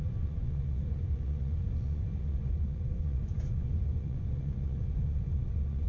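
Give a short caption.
Cabin noise inside an Embraer E175 regional jet on the ground: a steady, loud low rumble with a faint steady hum from its GE CF34 turbofans at low power, typical of taxiing. A few faint clicks sound through it.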